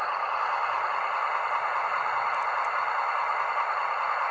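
Märklin BR 260 H0-scale model diesel shunting locomotive running on three-rail C-track, giving a steady, even running noise with no clear beat.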